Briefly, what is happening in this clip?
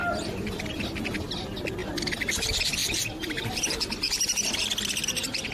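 Small birds chirping and whistling in the background, with a few sharp clicks and taps from handling a wooden block fitted with a ball bearing.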